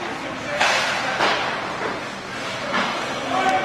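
Ice hockey play on a rink: skate blades scraping the ice and several sharp knocks from sticks, puck or boards. Spectators' voices call out, louder near the end.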